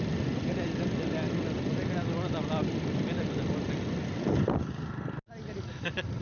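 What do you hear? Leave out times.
Wind rushing over the microphone and the running of the open vehicle the men are riding on as it drives along a road.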